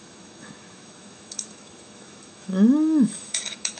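A woman's closed-mouth "mm" of enjoyment, rising then falling in pitch, while tasting soaked oatmeal and chia, followed by two sharp clicks of a metal spoon against a glass bowl near the end.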